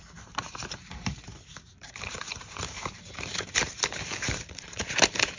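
Paper banknotes rustling and crinkling as they are handled and sorted by hand, a string of quick crackles that grows busier about halfway through.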